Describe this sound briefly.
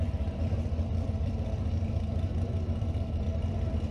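Drag cars' engines idling in the staging lanes, a steady low rumble.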